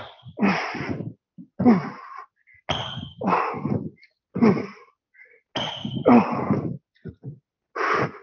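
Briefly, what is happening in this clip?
A man's heavy breathing from the exertion of burpees.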